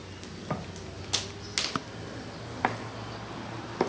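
About seven sharp clicks and taps, spread unevenly, from glass bottles and kitchen items being handled on the table while olive oil is poured, over a low steady hum.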